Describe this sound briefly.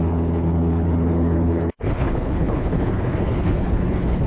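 An engine running steadily at constant speed.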